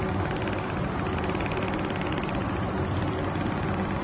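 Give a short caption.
Industrial computerised template sewing machine stitching at speed: a steady mechanical clatter with a fast, even rhythm of needle strokes while its rotating head and the template carriage travel along the pattern.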